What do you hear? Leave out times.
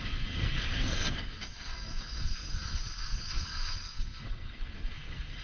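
Wind rumbling on the microphone of a moving action camera, with the hiss and scrape of edges carving over groomed snow, swelling in several surges as the rider turns.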